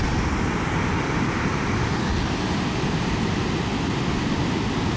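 Ocean surf breaking on a sandy beach: a steady rush of wave noise with no distinct events.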